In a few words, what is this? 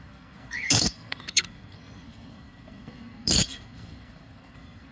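lovebird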